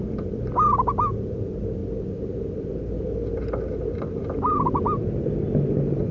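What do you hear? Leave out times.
Zebra dove cooing: three short phrases, each a quick run of three or four soft coos, over a steady low background noise.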